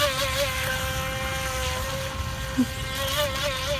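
Battery-powered electric motor of a Venom RC power boat running with a steady high-pitched buzzing whine. Its pitch wavers briefly twice.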